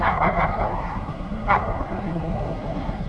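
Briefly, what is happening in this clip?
A dog barking.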